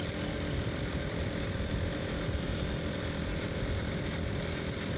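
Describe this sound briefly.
Motorcycle engine running steadily at cruising speed, heard from the bike itself under heavy wind and road noise.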